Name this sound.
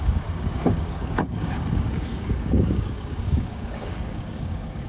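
car door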